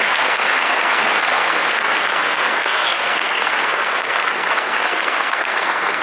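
A large audience applauding steadily, many people clapping at once.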